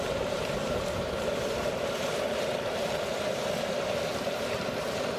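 Outdoor propane jet burner running on a high flame: a steady, loud rushing noise with no breaks.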